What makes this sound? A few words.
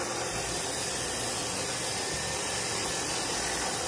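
power tool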